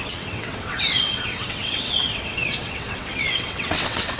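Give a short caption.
Birds calling in rainforest: three sharp, high whistles that fall in pitch, spread through the clip, among scattered chirps. A few sharp taps or knocks are heard.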